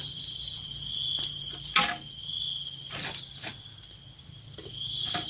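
Insects chirping steadily at a high pitch with a fast pulsing rhythm, broken by a few short knocks and thuds, the loudest a sharp knock about two seconds in.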